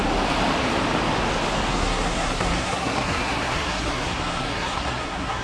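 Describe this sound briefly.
Steady rain falling.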